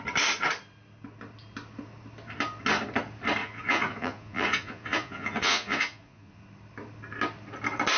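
Centre punch marking hole positions on a sheet-metal cabinet door through the holes of a template plate: a dozen or so short, sharp metallic clicks and brief scrapes at uneven intervals.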